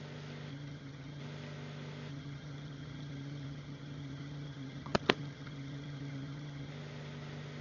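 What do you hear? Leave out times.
Hampton Bay Callaway II ceiling fan running on its low speed, a steady low hum, with a few sharp clicks scattered through it.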